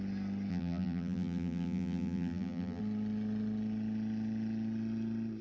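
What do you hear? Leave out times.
Car engine heard from inside the cabin of an Audi A4, pulling at a nearly steady pitch.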